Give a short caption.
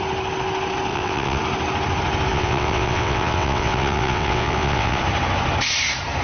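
Heavy diesel truck idling with a steady low rumble and hum.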